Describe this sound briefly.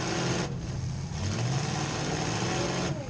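Demolition derby car's V8 engine running loud inside the stripped cabin, revving up and down again and again.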